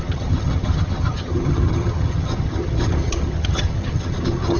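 Fine-tipped pen scratching faintly on paper as a signature is written, in short strokes with small ticks as the nib lifts and lands.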